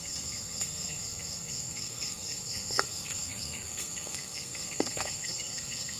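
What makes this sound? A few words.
insects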